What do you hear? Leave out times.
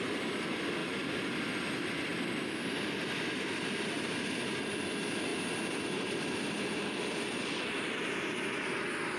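Hughes 500 scale model helicopter's PHT-3 turbine running with a steady whine that rises slowly in pitch, over the rush of the spinning rotor.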